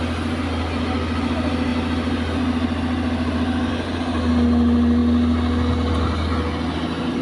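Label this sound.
dump truck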